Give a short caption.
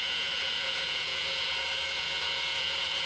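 Angle grinder with a cut-off wheel cutting through steel exhaust manifold bolts, a steady high whine.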